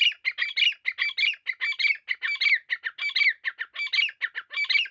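Grey francolin calling: a loud, shrill, rapid series of repeated multi-note phrases, about one phrase every two-thirds of a second, breaking off abruptly near the end.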